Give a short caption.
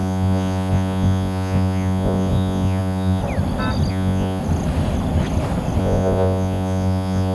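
Wild birds calling and chirping.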